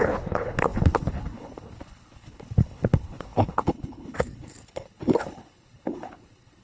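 Handling noise from a phone camera being set in place: loud rubbing and bumps against the microphone for about two seconds, then scattered sharp clicks and knocks that thin out.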